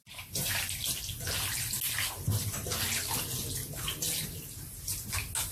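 Hands squelching and kneading raw pork pieces in a wet marinade in a stainless steel bowl, a steady squishing with one louder knock about two and a half seconds in.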